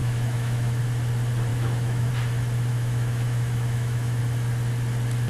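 A steady low hum with a faint hiss behind it, unchanging throughout: background noise of the recording setup.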